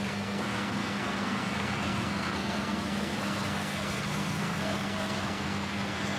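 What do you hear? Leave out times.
Steady street traffic noise with a constant low motor hum running under it.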